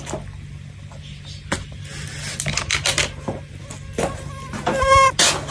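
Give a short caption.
A cat eating from a plastic bowl: irregular crunching clicks, a few at a time, over a steady low hum.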